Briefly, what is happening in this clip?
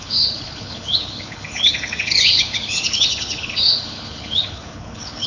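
Small birds singing: clusters of quick high chirps and trills.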